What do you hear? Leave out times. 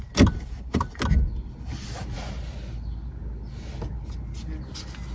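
Soft clicks and small knocks from the ignition key and key ring being turned in the lock.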